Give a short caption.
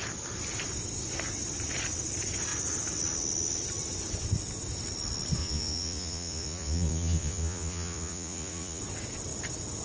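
Steady high-pitched chorus of late-summer insects.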